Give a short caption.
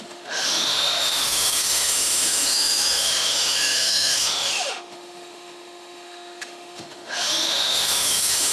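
DeWalt DCS781 60V MAX cordless 12-inch sliding miter saw making cuts.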